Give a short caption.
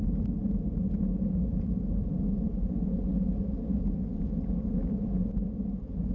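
Steady low rumble of wind buffeting a rider's camera microphone, mixed with tyre and road noise from a racing bicycle at speed.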